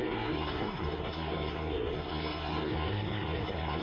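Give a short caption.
Steady mechanical rumble and hum of a cable car gondola riding along its cable.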